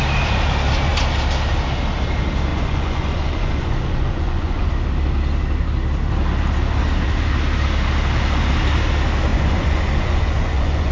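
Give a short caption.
2003 Western Star quad-axle dump truck's diesel engine running while the dump bed is raised.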